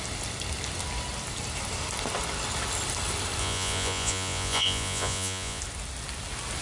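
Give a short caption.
Fritters of potato-and-vegetable yeast batter frying in hot vegetable oil: a faint, steady sizzle with scattered small pops.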